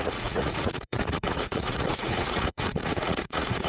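Steady rushing background noise, cut off completely by brief dropouts a few times.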